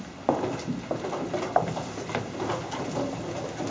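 Footsteps and shuffling of a group of people walking across the wooden deck planks of a ship's gun deck: irregular knocks and scuffs over a low murmur.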